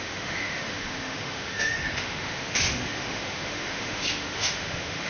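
Steady faint rush of wind, with a few short high chirps and several sharp clicks, the loudest about halfway through.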